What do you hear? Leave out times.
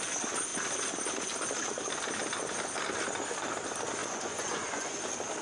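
Hoofbeats of a six-horse team of draft horses trotting on a dirt track, mixed with the rolling rumble of the heavy wagon they pull. The clatter is dense and continuous.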